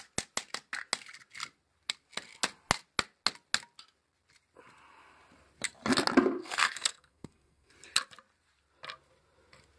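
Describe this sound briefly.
Hammer striking a steel chisel wedged into a microwave transformer's laminated steel core.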